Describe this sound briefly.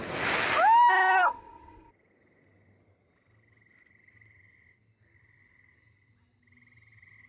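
Aerial fireworks bursting overhead in two long runs of rapid, sharp crackling bangs, with a few single reports between them.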